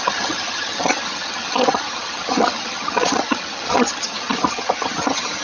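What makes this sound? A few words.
footsteps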